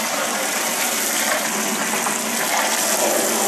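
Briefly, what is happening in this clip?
Water running steadily, a continuous rush of flow through an instant water heater's outlet.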